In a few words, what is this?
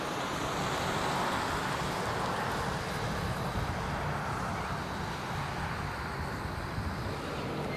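diesel locomotive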